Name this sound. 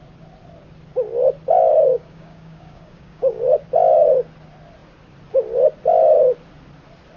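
spotted dove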